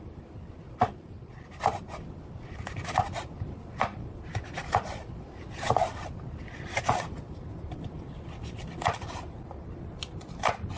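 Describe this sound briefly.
Kitchen knife cutting a jalapeño on a wooden cutting board.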